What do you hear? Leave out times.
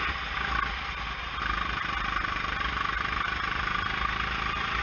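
Go-kart engine heard from the driver's seat, running hard through a lap.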